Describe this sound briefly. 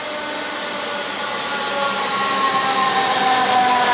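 Red DB Regio electric multiple unit braking into the station. It grows louder as it comes close, and several whining tones from its traction drive glide downward together.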